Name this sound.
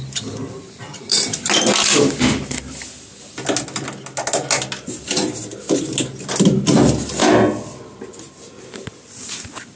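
ratchet wrench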